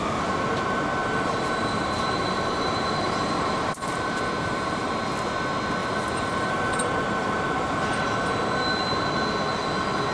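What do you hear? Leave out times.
Steady workshop background hum with faint whining tones, broken by a few sharp metallic clicks as metal fittings are handled.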